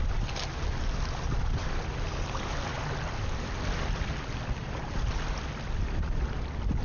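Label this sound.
wind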